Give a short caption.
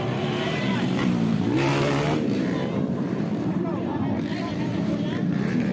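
Dirt bike engine revving during a motocross race.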